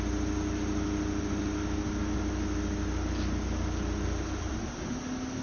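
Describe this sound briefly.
Truck-mounted crane's engine and hydraulics running steadily under load as it lifts a heavy tree, a continuous hum over a low rumble.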